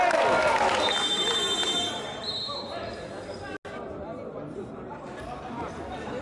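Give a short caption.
Indoor basketball game sound in an echoing gym: players' voices and high shoe squeaks with a ball bouncing on the hardwood court.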